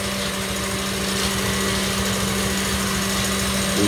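KitchenAid Artisan stand mixer running at a fast speed, its whisk beating egg whites into a foam; a steady motor hum that holds one pitch.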